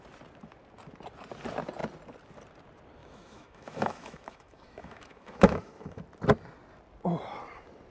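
Gentle shoreline background with scattered close handling noises: rustles, then two sharp knocks about a second apart, then a short sliding sound near the end.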